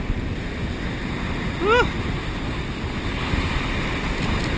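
Surf washing and foaming over a rocky reef, with wind rumbling on the microphone. A short vocal sound, like a brief grunt or sigh, about one and a half seconds in.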